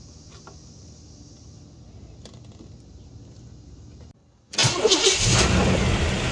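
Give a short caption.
The Suburban's 5.7-litre V8 runs.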